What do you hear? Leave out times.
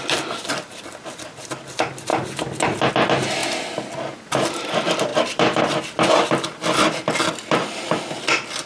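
A knife cutting through a taco pie's crushed tortilla-chip topping and baked crescent-roll crust, in many short strokes that click and scrape against the bottom of a glass baking dish.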